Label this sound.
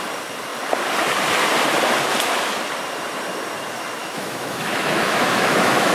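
ocean waves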